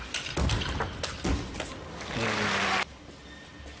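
Table tennis ball being struck and bouncing on the table in a rally, a few sharp clicks, followed by a short swell of crowd noise in the arena that cuts off abruptly about three seconds in.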